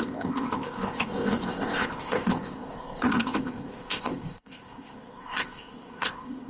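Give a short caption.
Lumps of charcoal being dropped and set by hand into a metal charcoal stove, a series of sharp clinks and knocks as the pieces strike each other and the stove.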